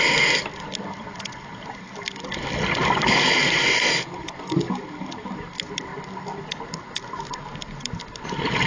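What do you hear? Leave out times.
Scuba diver breathing through a regulator underwater.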